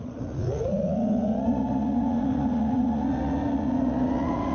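The FPV quadcopter's four T-Motor F80 Pro 1900KV brushless motors on 6S, spinning Gemfan 5-inch props, heard from the onboard camera. The whine drops sharply in pitch as the throttle is chopped, then climbs back up about a second in as the throttle is pushed. It settles into a steady high-pitched whine that rises a little near the end.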